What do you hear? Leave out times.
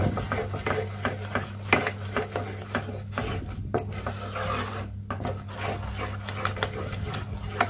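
Wooden spatula stirring and scraping thick almond halwa paste around a nonstick pan: a continuous run of irregular scrapes and soft knocks over a steady low hum.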